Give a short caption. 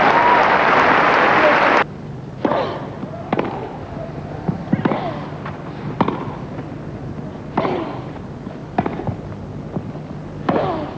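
Tennis rallies on a grass court.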